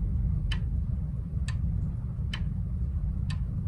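Hermle FB36 triple-chime, chain-driven grandfather clock movement ticking steadily, about one tick a second, over a low steady hum.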